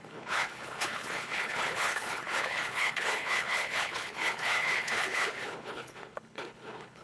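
Dirt and gravel being shaken back and forth across a hand sifting screen, a rough rasping noise with small gritty clicks. It builds about half a second in and dies down near the end.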